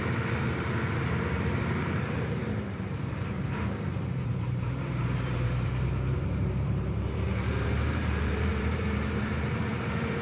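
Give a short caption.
Truck engine running steadily at low road speed, heard from inside the cab.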